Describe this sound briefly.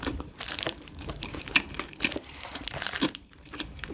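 Close-miked chewing and crunching of a slice of convenience-store pizza.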